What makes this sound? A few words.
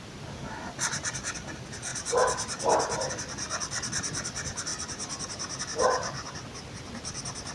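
marker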